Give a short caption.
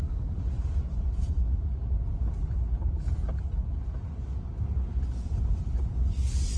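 Steady low road and wind rumble inside a Ford F-150 Lightning's cabin as it drives slowly over wet roads, with short hissing swishes now and then.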